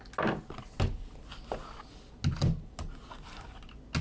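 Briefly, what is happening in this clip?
Scattered light knocks, taps and brief rustles from handling a cardboard box of trading cards: the lidded box is lifted and opened, and card packs and plastic card cases are set down on a table.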